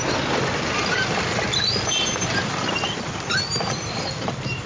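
Congested street traffic: a steady engine drone with many short, high-pitched beeps and squeaks scattered through it.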